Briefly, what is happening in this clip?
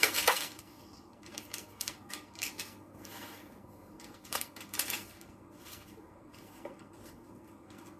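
Small kitchen knife clicking and tapping irregularly against a metal baking tray as it presses and crimps a puff-pastry edge.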